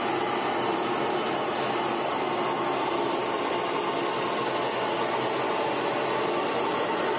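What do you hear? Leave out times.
Fire tender's engine-driven fire pump running steadily, with a constant hum and a faint high whine.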